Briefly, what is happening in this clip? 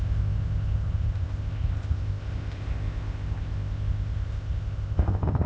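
Four-wheel-drive vehicle driving along a sandy desert track, heard from inside the cabin: a steady low engine and road rumble.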